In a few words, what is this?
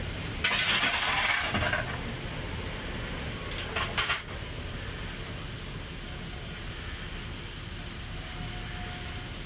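steam locomotive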